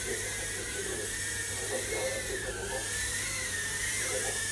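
Micro FPV quadcopter flying, its tiny motors and propellers giving a high whine that wavers up and down in pitch as the throttle changes.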